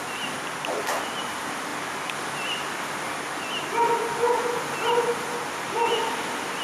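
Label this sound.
animal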